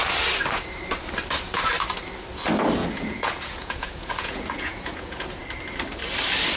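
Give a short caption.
Irregular knocks, clatter and rustling scrapes of hands-on work at the edge of a corrugated roof panel.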